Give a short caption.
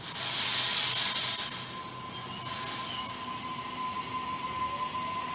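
Double-deck Sydney Trains electric train running past along the platform, its wheels rumbling on the rails and letting out a steady high squeal.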